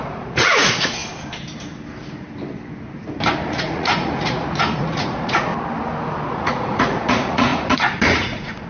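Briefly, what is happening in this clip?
Metal clanks and sharp knocks from a shop engine hoist being handled.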